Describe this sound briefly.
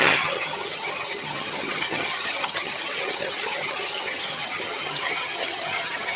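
Hailstorm.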